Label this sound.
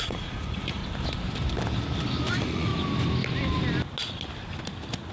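softball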